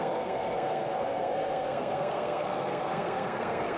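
A model train running on the layout track, a steady hum of its motor and wheels.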